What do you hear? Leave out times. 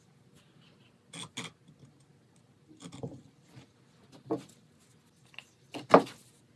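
River stones being handled and stacked onto a brass tube, with a wooden stick scraping on stone: scattered knocks and scrapes.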